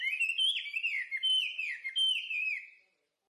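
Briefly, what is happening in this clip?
Chinese hwamei singing loudly: long, fast runs of whistled notes, many sweeping downward, in three bouts broken by two brief pauses.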